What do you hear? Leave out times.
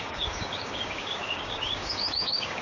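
Garden birds chirping and singing over a steady background hiss.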